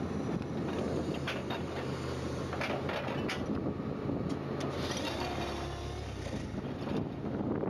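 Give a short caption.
Excavator-mounted hydraulic plate compactor vibrating on gravel: a steady low machine hum.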